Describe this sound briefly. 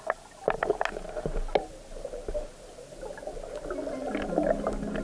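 A quick run of sharp knocks and clicks, heard underwater, as gear is knocked about during rapid movement.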